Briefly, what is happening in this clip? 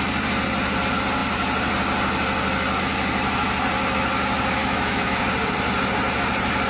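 Vertical band sawmill running with a steady mechanical drone as its blade saws lengthwise through a large burl log.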